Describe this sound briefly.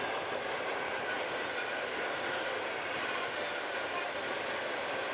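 ЭД4М electric commuter train running past on the rails.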